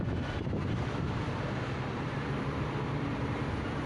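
Scania P310 fire truck's diesel engine running under way, heard from inside the cab: a steady drone with road noise, the engine holding an even pitch from about halfway through.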